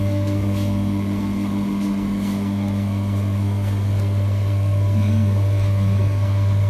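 A steady low hum, with a fainter higher tone above it that fades out about four and a half seconds in.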